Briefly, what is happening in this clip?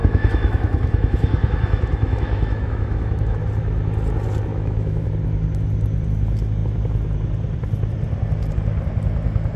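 Heavy bulldozer diesel engine running steadily.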